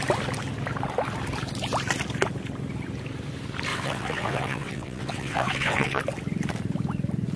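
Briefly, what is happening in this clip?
A person wading through shallow muddy marsh water, splashing and sloshing in irregular bursts, over a steady low hum.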